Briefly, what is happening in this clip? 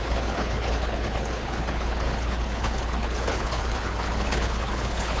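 Boat air-conditioning system running with a steady rushing hiss.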